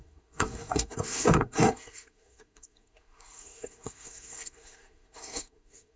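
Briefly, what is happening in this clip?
Paintbrush dabbing paint onto a picture frame.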